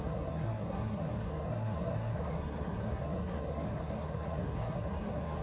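An engine idling steadily nearby, an even low hum that does not change.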